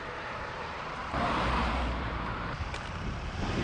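Roadside car and traffic noise with wind rumbling on the microphone, a steady noise that swells louder for about a second and a half from just over a second in.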